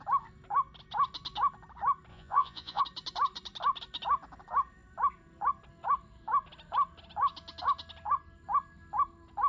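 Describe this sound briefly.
White-breasted waterhen calls.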